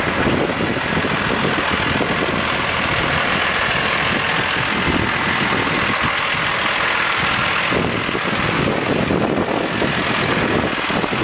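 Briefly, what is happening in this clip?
The 1997 Dodge Ram 2500's 5.9-litre Cummins turbo diesel idling steadily.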